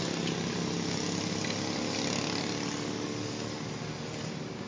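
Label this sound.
vehicle engine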